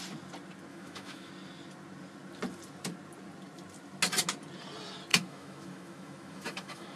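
Kitchen knife cutting raw chicken on a plastic cutting board: a few scattered light taps and knocks, with a quick cluster of them about halfway through, over a low steady hum.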